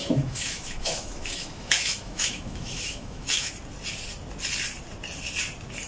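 A metal utensil scraping out the inside of a raw courgette piece to hollow it for stuffing: a run of short, faint, high scrapes, about two a second.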